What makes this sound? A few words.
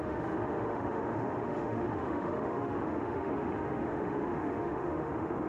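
jet airliner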